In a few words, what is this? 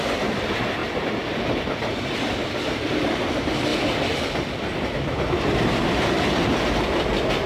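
train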